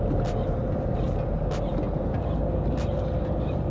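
Steady wind rumble on the microphone while a spinning reel is cranked to retrieve a lure, with a short sharp tick repeating about every second and a quarter.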